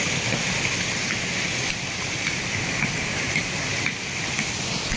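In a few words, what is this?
waterfall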